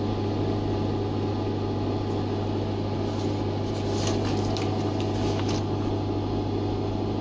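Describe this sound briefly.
A steady low machine hum.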